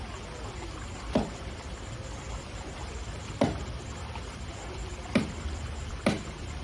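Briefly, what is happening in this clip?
An orangutan cracking food in its teeth: five sharp cracks.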